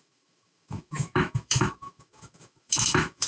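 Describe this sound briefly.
Light handling noise: a cleaning rag rustling, with small clicks and taps against an AR-15 rifle, coming as short irregular sounds.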